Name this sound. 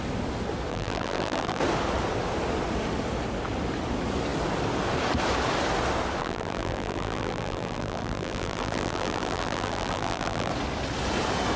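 waves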